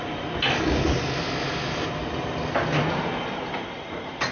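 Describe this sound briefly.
Oven door being opened: a few sharp clicks over a steady rushing noise.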